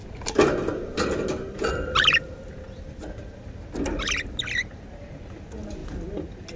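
Budgerigars chirping in short, warbling bursts, three or four times, with a louder knock about half a second in.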